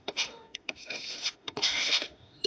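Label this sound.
spoon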